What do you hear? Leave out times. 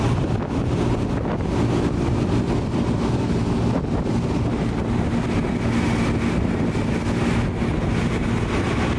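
Whale-watching boat's engines running steadily at cruising speed, a loud, even drone, with wind buffeting the microphone.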